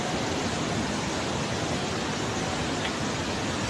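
Muddy floodwater rushing down a street in a fast torrent: a loud, steady rush of water.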